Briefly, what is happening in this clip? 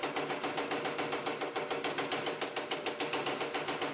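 Power hammer rapidly striking an aluminium panel between a linear stretch die below and a flat top die, a fast, even run of blows with a steady hum underneath. The blows stretch the metal to raise and lift the panel's shape.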